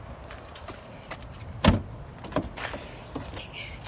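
A car door of a BMW X5 slammed shut with one sharp, loud thud about two seconds in, amid light clicks and handling noises.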